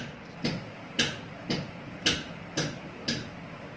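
Even, clock-like ticking, about two ticks a second, seven ticks in all.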